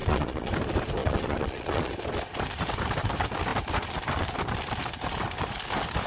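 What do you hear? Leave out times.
Passenger train coaches running at speed, heard from an open door: a steady rumble of wheels on the track with continual rapid clicking and clatter.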